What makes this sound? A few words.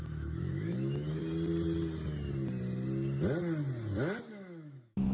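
motorcycle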